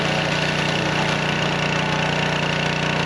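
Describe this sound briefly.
Gasoline pressure washer's small engine running steadily under load, with the hiss of the high-pressure water jet spraying.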